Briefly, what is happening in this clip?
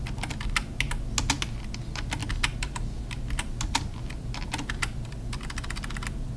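Typing on a computer keyboard: key clicks in quick, irregular runs with short gaps.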